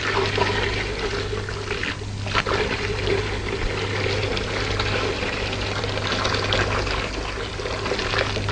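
Water drawn from a pulley well pouring in a steady stream, under a steady low hum.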